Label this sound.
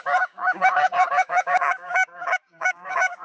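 goose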